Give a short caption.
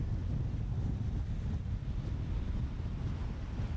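Steady low rumble of wind buffeting a GoPro camera's microphone, mixed with road noise from the moving car.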